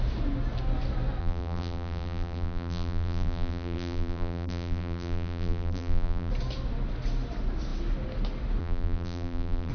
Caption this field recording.
Walk at the station, Footsteps